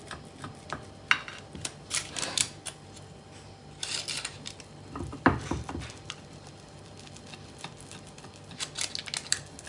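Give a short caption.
Small kitchen knife cutting through a tray of baked seed-and-oat granola: faint, scattered crunches, clicks and scrapes as the blade presses down through the bar.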